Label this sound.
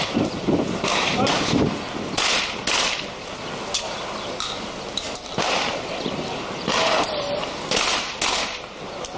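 shotgun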